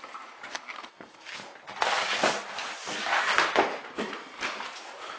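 Footsteps and knocks as someone moves through a cluttered room, with a couple of loud seconds of rustling, scraping noise in the middle.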